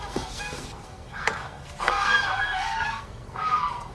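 A few sharp knocks of a cleaver chopping kimchi on a wooden board, then a string of loud honking bird calls from about one and a half seconds in.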